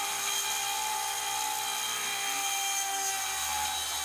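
Router spindle on an MPCNC running at speed while its end mill bores helically down into aluminum stock: a steady high whine of many tones over hissing cutting noise.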